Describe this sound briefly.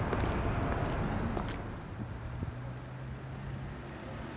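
Road traffic noise from cars on a city street. The rumble swells and fades as vehicles pass, with a few sharp clicks.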